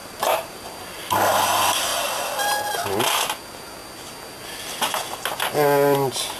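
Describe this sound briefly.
Scattered clicks and light metallic knocks of a part and tools being handled at the chuck of a small hobby lathe.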